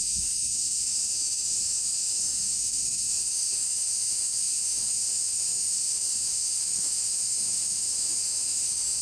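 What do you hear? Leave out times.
Chorus of cicadas, a steady high-pitched drone.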